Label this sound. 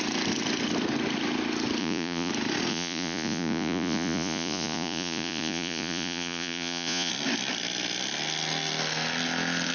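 model airplane engine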